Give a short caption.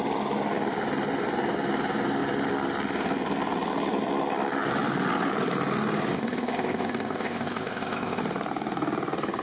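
Eurocopter AS350 Écureuil helicopter hovering and flying close by: a loud, steady mix of turbine whine and rotor blade noise.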